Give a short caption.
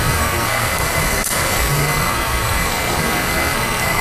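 Scattered small clicks and light knocks from hands working hair and pins close to the microphone.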